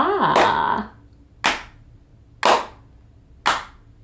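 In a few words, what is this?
hand clapping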